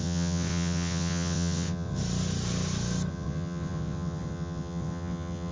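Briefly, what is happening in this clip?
Gravity-feed airbrush spraying thinned paint.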